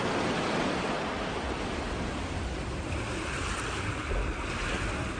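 Ocean waves and surf washing with wind: a steady rushing noise, with a brighter hiss swelling about three seconds in.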